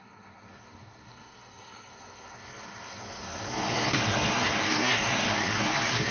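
CrossCountry Class 220/221 Voyager diesel train running through the station at speed without stopping. Its noise builds over a few seconds, is loudest for about two and a half seconds as it rushes past, then fades. A short, loud thump near the end.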